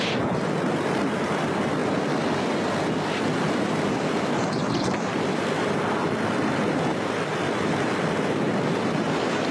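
Loud, steady wind buffeting a smartphone microphone carried on a moped at about 40 mph, an even rushing noise that covers everything else.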